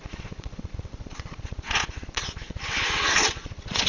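Knife blade making several short scraping cuts, the longest about two and a half seconds in, over a steady low buzz. The blade is starting to rasp a little as it dulls.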